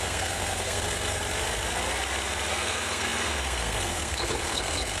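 A 1985 VW Vanagon's 1.9-litre water-cooled flat-four (wbx) idling as the throttle is eased open slowly; the engine note wavers rather than picking up, and near the end it starts to falter. This is the stall-on-throttle fault that shows with the vacuum advance connected.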